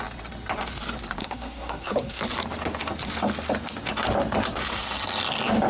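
Adhesive decal being peeled by hand off a painted motorcycle fairing: an irregular crackling rip as the glue lets go, getting louder and ending in a quick, loud pull about five and a half seconds in.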